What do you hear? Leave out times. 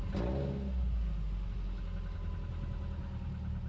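Subaru Outback's boxer engine running with a loud exhaust note from an exhaust pipe broken in two under the car.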